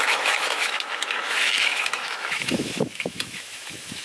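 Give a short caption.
Knocks and rustling from handling things in a car trunk as a steel-wheeled spare tire is lifted out.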